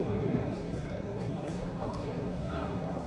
berlin, urban hospital, ground level, 6 elevators, people moving, shuffling, steps
Berlin, Germany, 11 January 2010, 14:45